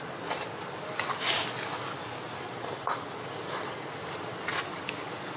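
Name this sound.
ambience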